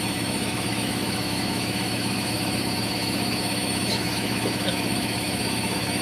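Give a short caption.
Front-loading washing machine running with a steady, even hum.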